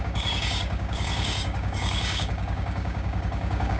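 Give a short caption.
Grinding wheel on a small electric motor sharpening the teeth of a long steel saw blade, one tooth at a time.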